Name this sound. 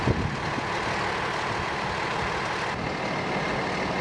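fire engine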